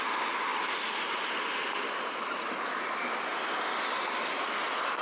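Street traffic: a steady hiss of passing cars, their tyres on the road, swelling again near the end.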